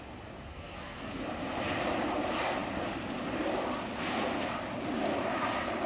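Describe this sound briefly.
Boeing 737-300 airliner's CFM56 jet engines during landing and rollout.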